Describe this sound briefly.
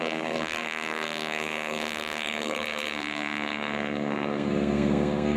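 Stearman biplane's radial engine and propeller droning through a low pass.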